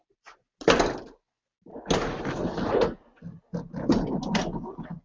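Handling noise on a workbench as a sliding compound miter saw and loose tools are moved about: a sharp knock about a second in, then scraping and rattling. The saw's motor is not running.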